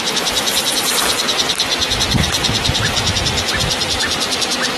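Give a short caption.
Insects chirping in repeated trains of rapid, high pulses.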